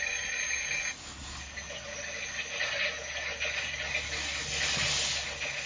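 Miele toy washing machine running a wash programme: a steady hissing noise over a low hum, swelling about five seconds in.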